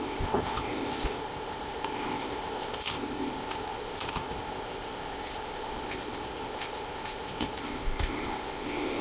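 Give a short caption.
Plastic spudger and fingertips tapping and clicking on an iPhone 3GS's metal-shielded logic board and frame during reassembly: scattered sharp clicks.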